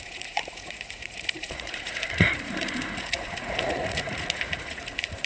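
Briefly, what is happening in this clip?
Underwater ambience heard through a submerged camera's housing: a steady, muffled wash of water noise with scattered sharp clicks and crackles.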